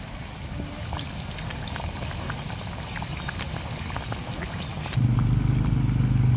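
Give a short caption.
Battered banana cakes deep-frying in a wok of hot oil: a steady sizzle with many small scattered pops and crackles, starting after a moment of silence.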